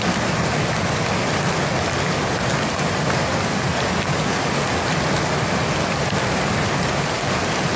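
Light rain pattering steadily, with scattered single drops ticking.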